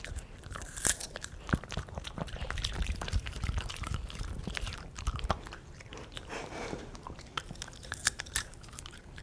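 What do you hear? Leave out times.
Italian greyhounds crunching and chewing popcorn right at a microphone, in irregular bursts of sharp crunches.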